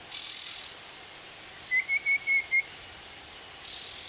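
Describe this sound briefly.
Caged sirtu songbirds chirping.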